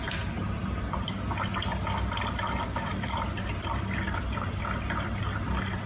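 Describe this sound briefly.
Cat lapping water from a water cooler's dispenser spout: a quick, regular run of small wet licks and drips over a steady low hum.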